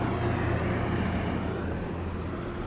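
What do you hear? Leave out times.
Steady vehicle noise: an engine hum under a loud, even rushing sound.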